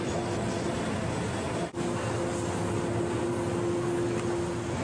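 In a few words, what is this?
factory machinery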